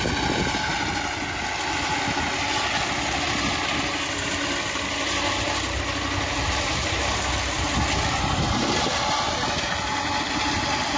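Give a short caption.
Tractor diesel engine running steadily at a constant speed, swelling a little louder a few times.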